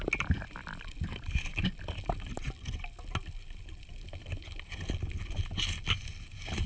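Underwater water noise heard through the camera: a steady low rumble and gurgle of moving water with many scattered sharp clicks and crackles.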